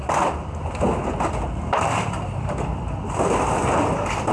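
Hammer blows knocking apart wooden and corrugated-metal stalls: about six irregular sharp strikes and bangs, the loudest near the start.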